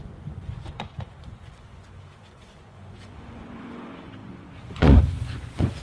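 Volkswagen Jetta wagon's doors slammed shut: a heavy thump about five seconds in and a lighter one just under a second later.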